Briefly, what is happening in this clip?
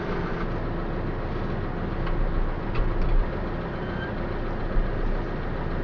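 Tractor engine idling steadily while a three-point rear blade is worked onto the hitch, with half a dozen sharp metal clanks from the pins, links and blade knocking together.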